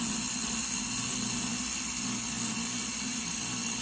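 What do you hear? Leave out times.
Motor and gearing of a 1940s Kellermann tin toy plane tower whirring steadily as it swings the toy planes around the tower.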